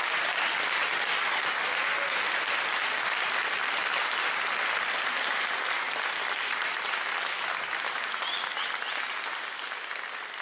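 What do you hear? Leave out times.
Concert audience applauding steadily.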